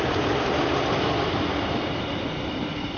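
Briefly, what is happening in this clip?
Class 628 diesel multiple unit passing by.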